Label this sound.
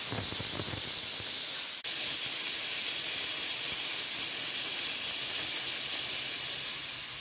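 steam locomotive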